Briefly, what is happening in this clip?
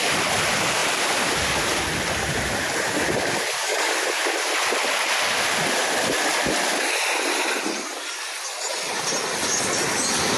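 Small waves washing onto a sandy beach.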